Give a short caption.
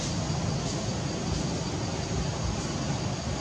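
Steady outdoor background noise, a continuous low rumble with a few faint ticks.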